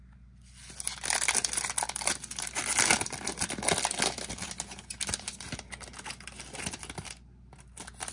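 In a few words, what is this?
foil wrapper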